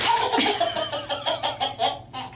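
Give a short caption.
Baby laughing in short repeated bursts in a bathtub.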